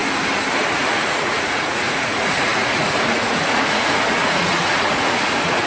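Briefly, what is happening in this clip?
A PVC wire-coating extruder line running: a steady, even rushing machine noise with most of its energy high up and no clear pitch, holding at one level throughout.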